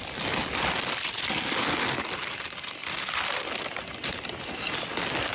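Plastic bag crinkling and rustling as it is handled and filled, in irregular bursts, loudest about two seconds in.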